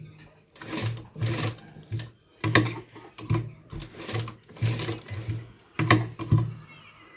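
Black domestic sewing machine stitching lace trim onto a fabric collar in a series of short stop-start runs, each under a second long.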